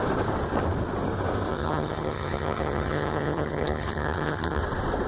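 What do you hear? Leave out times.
Small motorcycle's engine running steadily while the bike is ridden along a rough, cracked paved road, with tyre and road noise.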